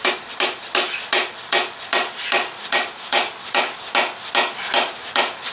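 Plastic-faced mallet hammering on an alternator's rotor shaft and front casing: about fifteen even, sharp knocks, roughly two and a half a second, trying to drive the shaft out of its tight press-fit bearing, which does not give.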